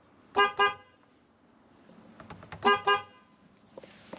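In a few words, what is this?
horn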